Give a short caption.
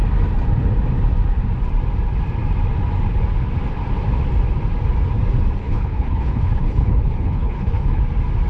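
Wind rushing over the microphone of a camera mounted on a road bike ridden at speed, mixed with the tyres rolling on asphalt, with a steady hum running through it.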